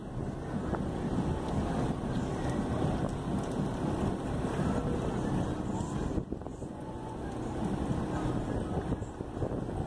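Fire engine's diesel engine running as the truck rolls slowly forward, with wind rumbling on the microphone.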